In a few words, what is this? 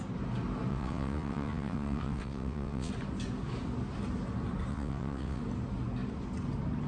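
mechanical hum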